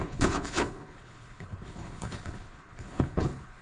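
Several sharp clunks and knocks as the seat of a 2005 Polaris Predator 500 ATV is unlatched and lifted off, with a closely spaced pair of further knocks near the end.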